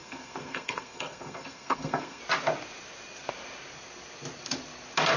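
Scattered light clicks and ticks of hand work at a fly-tying vise, from thread and bobbin handling. Near the end there is one louder, sharp snip as small scissors cut the tying thread.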